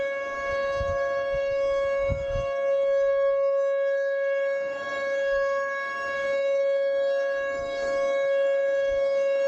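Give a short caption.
American Signal T-128 rotating dual-tone outdoor warning siren sounding a steady tone for its weekly test. The pitch holds steady while the loudness slowly swells and fades as the horn sweeps around.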